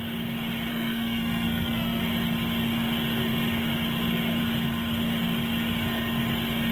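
Steady, unchanging mechanical drone with a constant low hum and no distinct events.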